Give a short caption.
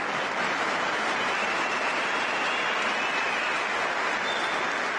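A large audience applauding steadily.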